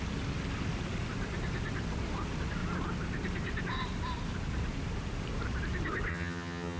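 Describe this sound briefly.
Water birds calling in three short bursts of rapid, pulsed calls over a steady low rumble of outdoor background noise.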